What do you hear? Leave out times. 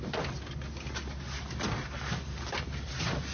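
Scattered handling noises around a plastic dog crate in a small plane's cabin.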